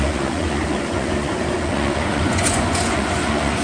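Steady low background rumble and hum, with a few brief scratchy rustles near the end.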